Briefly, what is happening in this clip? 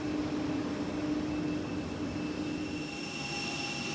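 Steady whine and rush of a jet airliner's turbine on the apron.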